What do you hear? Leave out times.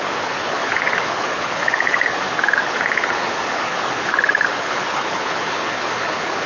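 Frogs calling.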